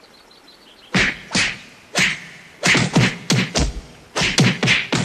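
A rapid flurry of punch and whack impacts, about fifteen hits, starting about a second in and coming faster from about two and a half seconds in.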